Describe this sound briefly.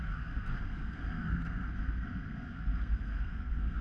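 Wind rushing over an action camera's microphone during a downhill ride on snow, with a steady low rumble and the hiss of the board or skis on the snow.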